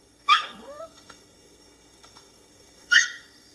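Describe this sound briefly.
Small long-haired dog giving three sharp, high-pitched yelping barks.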